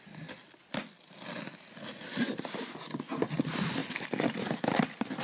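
Cardboard box and packaging being torn and rustled open by hand, with a few sharp snaps of the cardboard.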